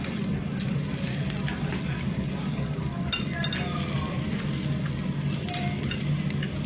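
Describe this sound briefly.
Meat sizzling on a tabletop yakiniku grill over a steady low hum, with a few sharp clicks.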